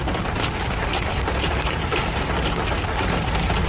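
Rain pattering on the roof and windows of a car, heard from inside the cabin: a steady spread of small drop ticks over a low rumble.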